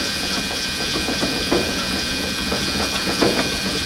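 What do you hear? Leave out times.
Hornady hand-cranked case trimmer cutting a 5.56 brass case to length: the cutter chatters against the case mouth as the crank turns, a sign that it is still cutting.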